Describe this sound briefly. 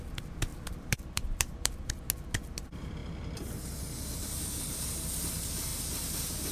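Ground beef smash-burger patty sizzling in a hot cast iron skillet as it is pressed flat, a steady hiss.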